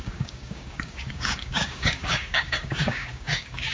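Small pet dogs play-wrestling at close range: a quick run of short scuffling and snuffling noises.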